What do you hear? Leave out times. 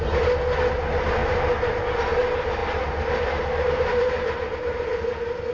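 Kelana Jaya Line LRT train running along its elevated track, heard from inside the car: a steady rumble and hiss with a constant whine.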